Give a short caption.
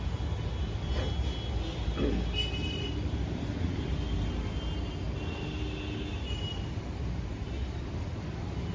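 Steady low rumble of road traffic with several short horn toots and a few light clicks.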